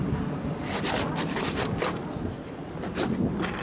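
Wind noise and handling noise on a camcorder's built-in microphone: a steady low hiss, with several short rustling scrapes between about one and two seconds in and again just after three seconds.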